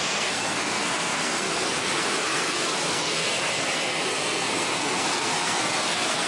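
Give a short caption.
Rushing water of a creek and small cascade: a steady, even hiss.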